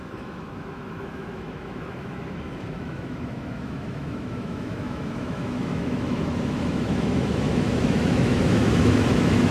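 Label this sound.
train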